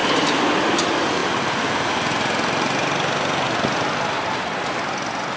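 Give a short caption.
Street traffic noise: a steady wash of road vehicles passing, swelling and easing as they go by.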